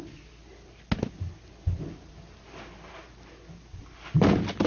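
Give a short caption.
Several thumps and knocks picked up by a phone inside a cardboard box of packing peanuts.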